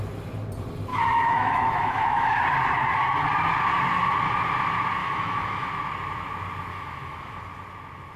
Multiple sounds combined to created the actions of a car being stolen off the street. Car window broken, door opened and closed, attempt to start engine, engine starting and doing a burnout as it speeds away.
car-jacking, engine-start, theft, tires-squeal